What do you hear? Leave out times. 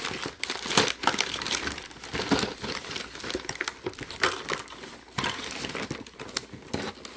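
Toy packaging being crumpled and handled.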